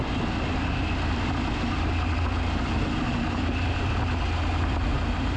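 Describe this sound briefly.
An off-road vehicle driving, its engine running steadily under a dense, even rumble.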